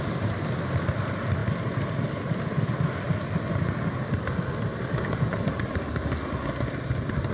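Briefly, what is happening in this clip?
N gauge model train running along the track, heard from the onboard camera car.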